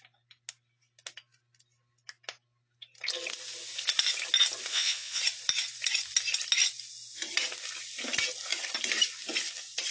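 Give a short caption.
Hot oil ticking faintly in a stainless steel pan.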